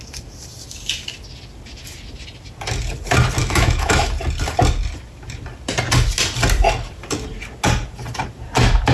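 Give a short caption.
Hard plastic clicks, knocks and rattles of a Brother RJ4030Ai mobile thermal printer being handled as its paper compartment is opened and loaded and its battery cover taken off.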